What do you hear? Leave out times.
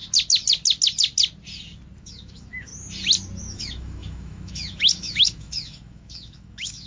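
Bar-winged prinia (ciblek) singing: rapid runs of sharp, high chirps in fast bouts, with scattered single notes and pauses in between.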